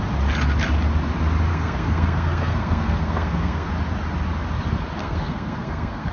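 Steady low rumble of wind on the microphone while riding a bicycle, with a couple of short clicks about half a second in.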